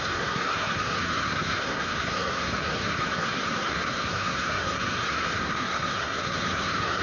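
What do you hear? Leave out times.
WLToys 12428 RC car driving steadily on asphalt, its electric motor and gears giving a steady whine over tyre and road noise, heard from a camera riding on the car.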